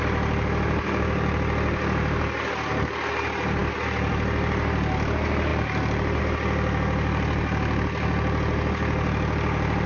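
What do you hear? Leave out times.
Powertrac tractor's diesel engine running steadily, heard from the driver's seat while the tractor drives across a field.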